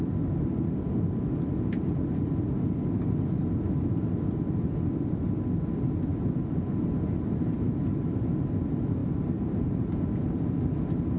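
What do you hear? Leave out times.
Steady cabin noise of an Airbus A319-112 in descent, heard from inside the passenger cabin: the rush of the CFM56 turbofans and airflow.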